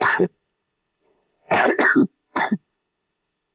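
A person coughing in three short bouts: one at the start, then two more close together about one and a half seconds in.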